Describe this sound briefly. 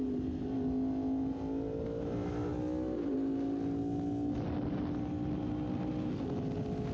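Yamaha R1's crossplane inline-four through an Austin Racing exhaust, heard from the rider's seat.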